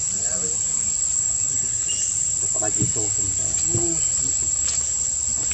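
Steady, high-pitched drone of insects in the forest, one unbroken tone throughout.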